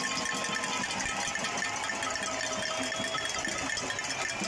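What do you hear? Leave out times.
Cacerolazo: a large crowd banging pots and pans in a rapid, continuous metallic clatter, with long drawn-out shouts from the crowd over it.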